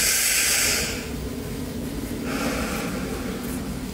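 A man breathing deeply through the mouth during a breathing exercise. There is a strong, airy breath in the first second and a softer breath about two and a half seconds in.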